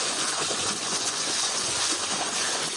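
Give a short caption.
Water rushing and spraying out of an irrigation pipe in a steady roar of noise.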